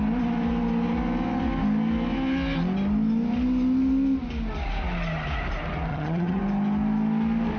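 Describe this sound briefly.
Toyota drift car's engine revving hard.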